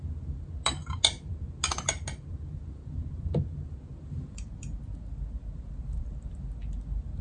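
Metal spoon clinking against dishes: two sharp clinks about a second in, a quick cluster of three or four a second later, then a few softer taps and ticks.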